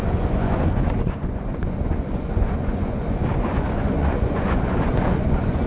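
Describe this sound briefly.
Loud, steady wind rushing over the microphone on a fast downhill descent: a deep, unbroken rumble that dips briefly a couple of times.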